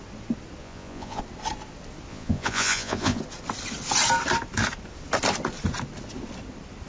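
Hands working a plastic CD jewel case: a run of sharp clicks and short scraping rustles from about two and a half seconds in, as the cover booklet is slid out from under the front cover's tabs, and one more soft rustle near the end.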